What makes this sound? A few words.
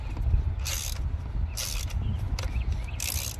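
ratchet wrench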